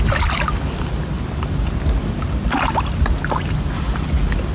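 Hands splashing and sloshing through shallow water while handling a fishing net, with a few short sharper splashes, the loudest nearly three seconds in.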